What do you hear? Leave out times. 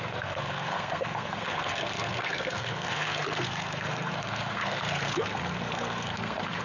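Shallow rocky river flowing and trickling steadily, with a few louder splashes of water scooped up by hand and poured over the head.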